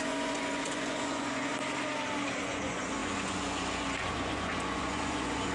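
A motor vehicle's engine running steadily with a constant hum. A deeper low rumble joins about two and a half seconds in, with a couple of faint clicks.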